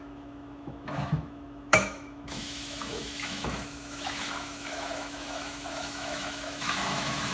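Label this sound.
faucet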